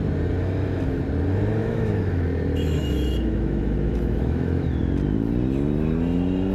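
Superbike engine running at low revs, then revving up for about two seconds near the end before easing off. A brief high-pitched beep sounds about two and a half seconds in.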